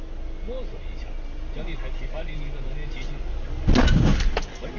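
Steady low rumble of a car on the road, with a sudden loud bang about three and a half seconds in that dies away within a second, followed by voices.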